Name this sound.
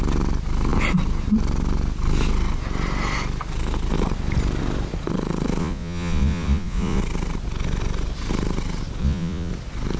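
cat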